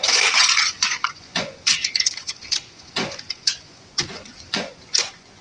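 Metal kitchen tongs clicking and scraping as air-fried chicken drumsticks are turned over on parchment paper in a wire basket. It comes as an irregular run of short knocks and rustles, the busiest patch about half a second in.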